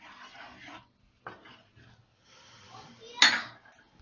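Wooden spoon stirring and scraping through sauce in a pan, soft and intermittent, then a single sharp clink of kitchenware about three and a half seconds in.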